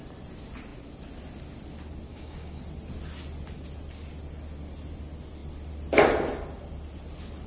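Night insects keep up a steady high-pitched trill over a low hum. About five and a half seconds in comes a single loud thump that dies away within half a second.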